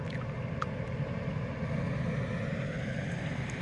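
GMC camper van's engine running with a steady low rumble, with a few faint ticks over it.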